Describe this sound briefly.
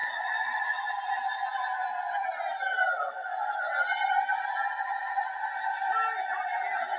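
Several long, slowly wavering tones held together and overlapping, like a siren, from a crowd at a religious gathering.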